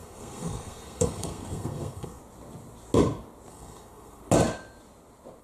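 Sharp knocks and clacks from the Henry vacuum cleaner's hose and metal wand being handled and fitted together while the vacuum is switched off: a few light clatters, then two loud knocks with a brief ring, about a second and a half apart.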